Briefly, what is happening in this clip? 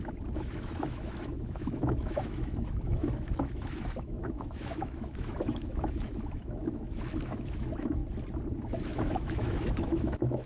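Choppy water lapping and slapping against a plastic fishing kayak's hull as it moves along, with many small irregular knocks and wind buffeting the microphone.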